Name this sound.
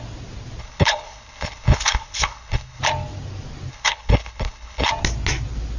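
clock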